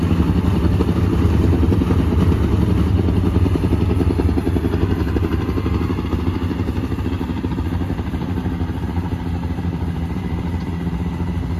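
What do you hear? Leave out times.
Yanmar 82 rice combine harvester running steadily as it harvests, its diesel engine and threshing machinery droning together.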